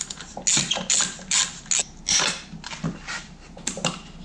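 Socket ratchet wrench clicking in a run of short, quick strokes while loosening a radiator mounting bolt on a dirt bike.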